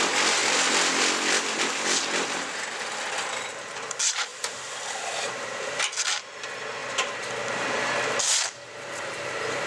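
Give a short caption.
QTJ4-26A semi-automatic concrete block-forming machine running through its forming cycle: a steady motor hum under the rattling clatter of the vibrating mould and steel frame.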